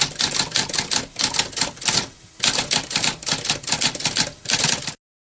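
Typewriter keys clacking in a rapid run of keystrokes, with a short pause about halfway through, stopping abruptly a little past four and a half seconds in.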